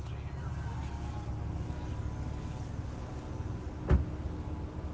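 A car door on a 2019 Audi RS 5 Sportback being shut, a single solid thump a little under four seconds in, over a steady low rumble.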